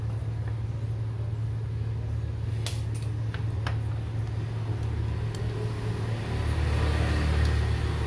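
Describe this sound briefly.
A steady low hum, with a few scattered light clicks and clatters of laptop parts being handled.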